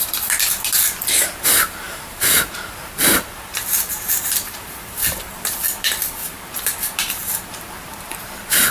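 Toothbrush scrubbing dirt out of the opened plastic housing of an aquarium air pump: irregular scratchy strokes and clicks, with a few louder knocks of the brush against the plastic.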